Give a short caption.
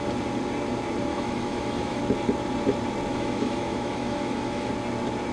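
Steady electrical mains hum from powered tube test equipment and a TV chassis on the bench.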